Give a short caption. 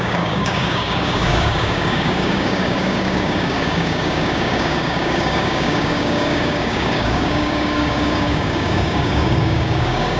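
Diesel engine of heavy Claas farm machinery running, a steady low rumble under a dense, even rushing noise.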